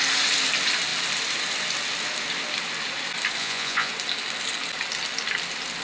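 Batter-coated fish pieces frying in shallow hot oil in a flat pan: a steady sizzling hiss with occasional sharp crackling pops, the loudest about halfway through.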